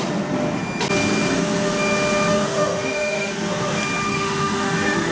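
CNC door-lock machine running: a steady mechanical whir with several thin whining tones that start and stop, growing louder with a sharp onset about a second in.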